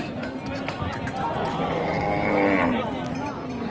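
A dairy cow mooing: one long call, loudest in the middle.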